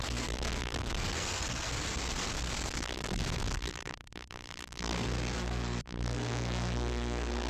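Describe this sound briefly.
Small vehicle's motor running, recorded very loud and distorted by a camera riding on the vehicle.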